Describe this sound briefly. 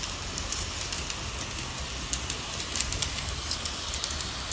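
N-gauge model steam locomotive and coaches running on plastic track.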